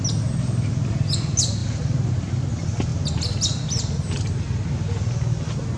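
Small birds chirping in short, high, quick calls, in clusters about a second and a half and three and a half seconds in, over a steady low hum.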